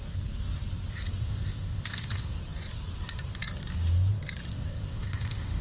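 Aerosol spray paint can in use: a hiss with scattered metallic clicks and rattles, stopping shortly before the end, over a steady low rumble.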